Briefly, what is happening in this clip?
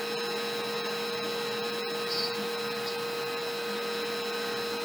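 Router on a LowRider CNC v3, set to its lowest dial speed, spinning a single-flute upcut bit as it cuts through MDF: a steady whine and rush.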